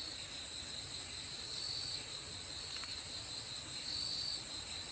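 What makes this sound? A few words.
cricket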